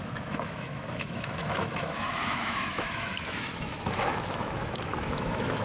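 Ex-police Ford Crown Victoria's V8 engine running hard as the car slides around a dirt rallycross track.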